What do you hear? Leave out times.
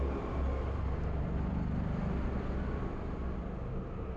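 Steady low rumble with a hiss of continuous background noise, without distinct events.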